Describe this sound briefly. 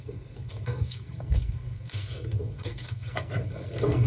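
Plastic shrink-wrap being scratched at with a fingernail and peeled off a phone box. Scattered scratches and ticks come first.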